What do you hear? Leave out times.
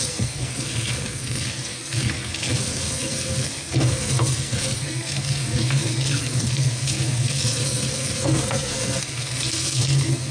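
Kitchen faucet running into a stainless steel sink while dishes are rinsed under the stream, with a few knocks of dishware against the sink.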